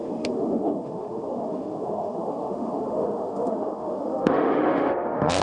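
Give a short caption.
A-10 Thunderbolt II's two TF34 turbofan engines passing low, a steady rush with a whine that slides in pitch.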